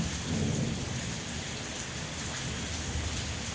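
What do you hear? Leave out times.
Steady rain falling, with low rolling rumbles of thunder that swell and fade several times.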